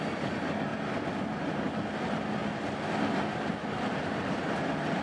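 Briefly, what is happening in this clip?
Steady rumble of a double-stack intermodal freight train's wheels rolling on the rails, heard from a car moving alongside, mixed with the car's own road noise.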